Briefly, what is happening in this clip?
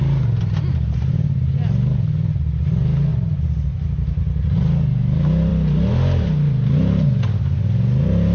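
Side-by-side UTV engine revving up and down again and again while rock crawling, with a few knocks from the machine working over the rocks.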